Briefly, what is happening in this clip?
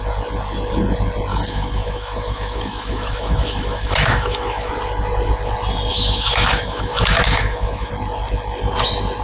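Sparse computer keyboard keystrokes.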